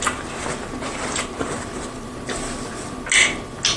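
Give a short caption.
Close-up mouth sounds of a person eating boiled shrimp in sauce: chewing and lip smacking.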